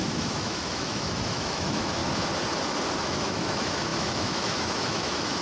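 Sea surf washing steadily against the shore, with wind.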